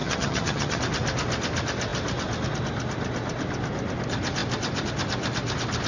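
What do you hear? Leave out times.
Solari split-flap departure board clattering as its flaps flip over to change the train listings.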